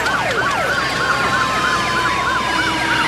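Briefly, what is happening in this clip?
Several police car sirens sounding together: one in a fast yelp, the others in a slow wail that rises, holds.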